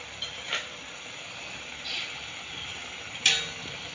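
Eggplant bharta sizzling gently in a clay pot over a low flame, a steady soft hiss. A faint click comes under a second in and a sharp click near the end.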